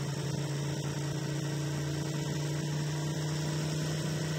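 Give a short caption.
Motorcycle engine running under way, heard from a bike-mounted camera as a steady low drone.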